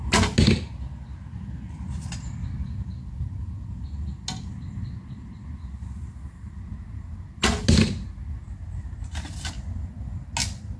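Bearpaw Penthalon Hopi one-piece recurve bow (35 lb at 28 in) shot twice, about seven seconds apart: each release is a sharp thump of the string. Lighter clicks come in between.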